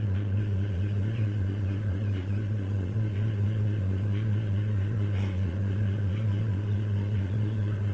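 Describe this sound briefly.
A steady low hum, with a few faint short ticks here and there.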